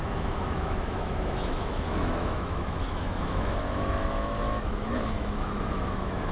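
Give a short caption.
KTM 390 Adventure's single-cylinder engine pulling hard as the bike accelerates.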